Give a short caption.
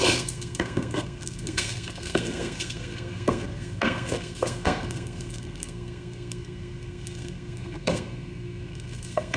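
Thin plastic wrapping crinkling and tearing as it is pulled off a leather belt, with scattered sharp clicks and taps from handling. A low steady hum runs underneath.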